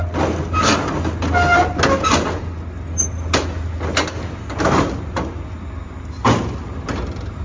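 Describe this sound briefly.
A series of short clatters and knocks as hands work at a box truck trailer's rear doors, about eight in all, with a steady low engine hum running underneath.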